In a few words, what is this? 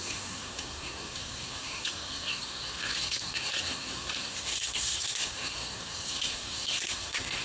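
bamboo weaving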